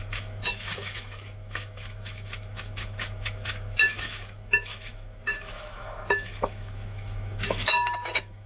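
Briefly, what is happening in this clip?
Diced apple pieces being tossed by hand in a glass mixing bowl.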